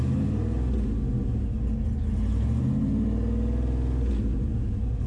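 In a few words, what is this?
car engine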